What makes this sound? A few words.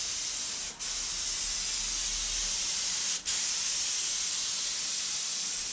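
spray gun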